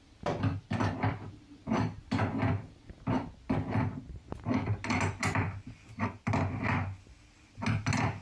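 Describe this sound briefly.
Adjustable wrench tightening the nut of a tank connector through the side of a plastic wheelie bin.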